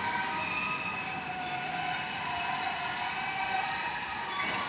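Container freight train's wagons rolling steadily past, with a continuous high-pitched squeal from the wheels over the rumble.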